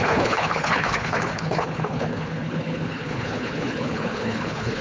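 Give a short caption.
SANY crawler excavator's diesel engine running steadily under hydraulic load while its bucket digs, scrapes and dumps broken quarry rock, with repeated stretches of heavy rock clattering and grinding.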